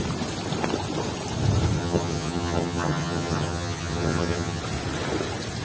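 Soft, steady patter of water drops with scattered sharp drips.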